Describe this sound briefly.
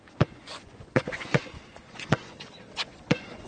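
A basketball dribbled on a hard court.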